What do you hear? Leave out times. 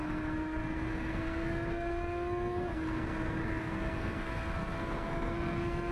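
Yamaha R6's inline-four engine pulling at highway speed.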